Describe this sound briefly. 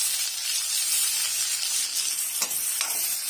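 Chopped tomatoes and onions sizzling steadily in hot sesame oil in a metal kadai.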